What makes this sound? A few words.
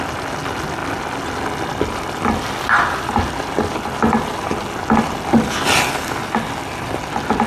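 ladle stirring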